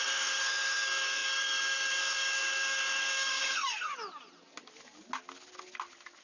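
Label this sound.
vacuum cleaner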